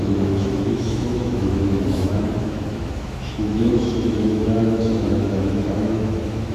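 A person's voice in a large church, with a steady low rumble underneath.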